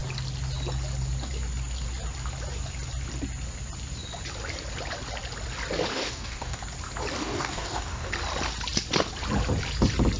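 Shallow creek water trickling steadily, then a run of irregular splashes and sloshes from about halfway on as a hooked bluegill is brought through the water to the kayak and lifted out.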